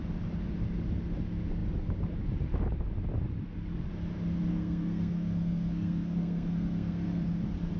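Boat motor running steadily at cruising speed, one even engine tone throughout, with wind rumbling on the microphone.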